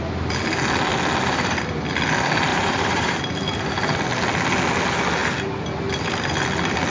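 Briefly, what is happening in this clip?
Belt grinder running, with a steel knife blade pressed against the abrasive belt in repeated passes, grinding a distal taper into the blade.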